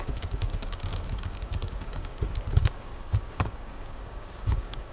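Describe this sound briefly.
Typing on a computer keyboard.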